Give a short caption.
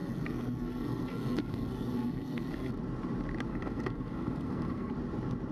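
Steady running noise of a moving vehicle on the road: an unbroken hum with a rumble of road and wind noise underneath, even in level throughout.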